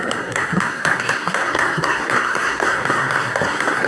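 A group of people applauding, many hand claps running steadily together.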